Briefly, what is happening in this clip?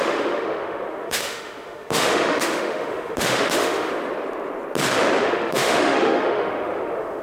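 Aerial firework rockets bursting overhead.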